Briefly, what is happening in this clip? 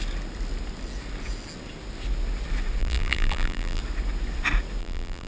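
Hooked steelhead thrashing and splashing at the surface of a shallow creek in short, irregular bursts, over a low rumble.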